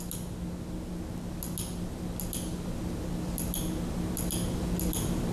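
A computer mouse button clicking at uneven intervals, about nine quick press-and-release double clicks, faint and sharp, over a low steady hum.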